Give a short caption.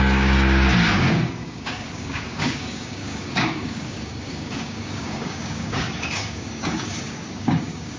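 TPM10000G concrete block machine running through a moulding cycle.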